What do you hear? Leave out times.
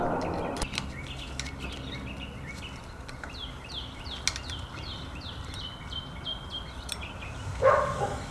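A small bird singing faintly in the background.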